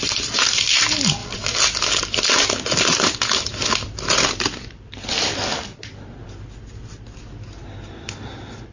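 A foil trading card pack being torn open and crinkled as the cards are pulled out, dense crackling for about five seconds and a last short crinkle, then it goes faint with one small click near the end.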